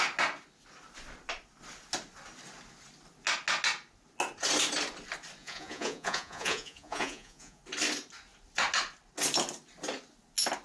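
Irregular metallic clinks, clicks and knocks of hand tools and hub parts as a kids' bike rear freewheel hub with loose ball bearings is worked on in a bench vise.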